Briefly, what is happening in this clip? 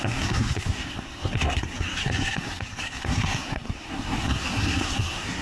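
Surf washing and splashing around a shark held by the tail in the shallows to revive it, with wind buffeting the microphone.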